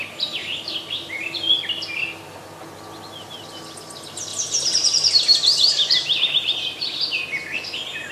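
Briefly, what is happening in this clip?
Wild songbirds singing in repeated bouts of rapid, high chirps, with a steady high buzz in some of the gaps.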